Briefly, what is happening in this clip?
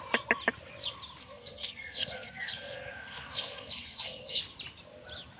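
Birds chirping and calling continuously: many short, high, downward-sweeping chirps overlapping.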